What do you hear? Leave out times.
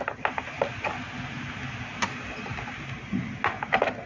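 Plastic compass box being handled.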